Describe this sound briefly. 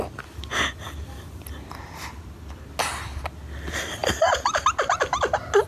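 A baby vocalising: a short high squeal.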